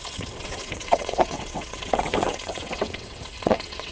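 Ground spices frying in hot mustard oil in a clay pot: a steady sizzle with a few louder crackles.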